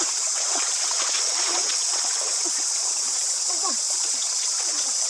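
Shallow stream water sloshing and splashing lightly as hands grope among the rocks, under a steady, high-pitched drone of jungle insects. Scattered short chirping calls come through now and then.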